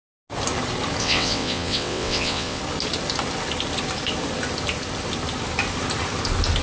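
Sooji malpua batter sizzling in hot oil in a pan: a steady crackle with many sharp pops, starting suddenly about half a second in.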